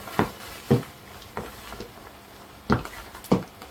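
High-heeled platform pumps clicking on a hard floor as the wearer takes steps: about five sharp heel strikes at an uneven walking pace.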